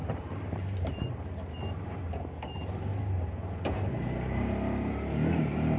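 Auto-rickshaw engine running steadily at a low pitch, with three short high beeps about a second in and a sharp click around three and a half seconds in.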